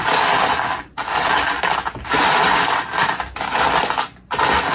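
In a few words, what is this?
LEGO bricks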